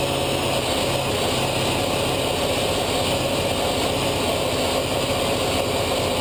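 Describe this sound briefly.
Supercharged V8 engine idling steadily on an engine dyno.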